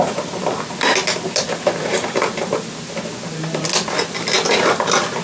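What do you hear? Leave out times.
Plastic toy packaging being cut and worked open with scissors: scattered small snips, clicks and crinkles.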